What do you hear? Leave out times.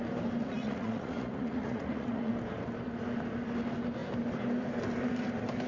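Racing outboard motors of race boats on the course, running at speed as one steady engine tone over a wash of noise.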